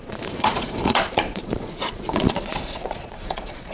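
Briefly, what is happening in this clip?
Hard plastic parts of a laser engraver's hood and covers being handled and fitted: scattered light clicks and knocks.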